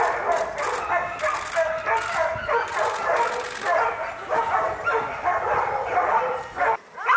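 Several shelter dogs barking at once, a continuous overlapping chorus. About three-quarters of the way in it changes to fewer, sharper rising yelps.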